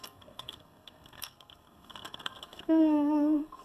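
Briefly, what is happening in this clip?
Light scattered clicks of plastic Lego pieces being handled.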